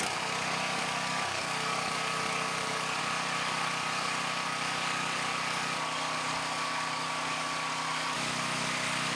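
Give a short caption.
Portable generator's engine running steadily on jet fuel (kerosene), its tone shifting in steps a few times.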